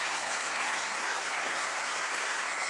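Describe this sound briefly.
Audience applauding: a few scattered claps.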